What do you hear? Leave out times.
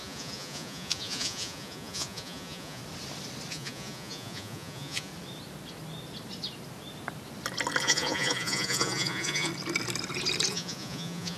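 Water poured into a small plastic container.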